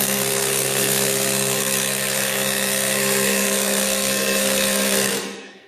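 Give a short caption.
Milwaukee M18 CHP cordless rotary hammer in chisel mode, breaking a concrete block: a steady, rapid hammering in four runs.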